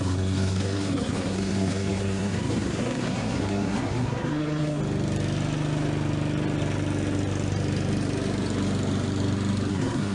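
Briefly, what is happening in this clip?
Honda HRR216 self-propelled walk-behind mower's single-cylinder gas engine running steadily while it cuts grass.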